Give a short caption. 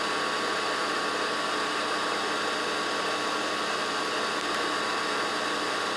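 Handheld hot-air soldering gun running steadily while heating solder joints to desolder MOSFETs from a circuit board: an even hiss of blowing air with a steady whine.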